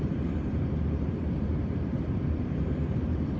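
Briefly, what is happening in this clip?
Steady engine and airflow noise inside the cabin of an Airbus A320-family airliner climbing after takeoff: a deep, even rumble with a faint steady hum, unchanging throughout.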